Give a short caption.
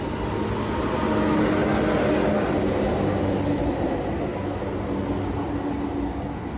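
Rail tamper (track maintenance machine) running fast along the track and passing directly beneath.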